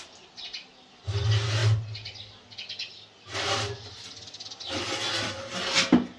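Metal baking tray scraping and rattling against the oven's rack as it is slid out, in three stretches, with a sharp clink near the end. Birds chirp faintly in the background.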